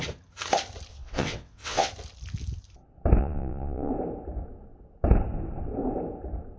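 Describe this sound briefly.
A knife slashing through liquid-filled juice cartons, with juice gushing and splashing.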